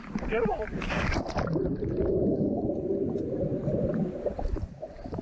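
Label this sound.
water splash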